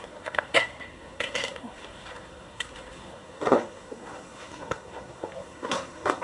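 Dishes and metal cooking utensils clinking and clattering in short, irregular knocks, some with a brief metallic ring, the loudest and duller one about three and a half seconds in.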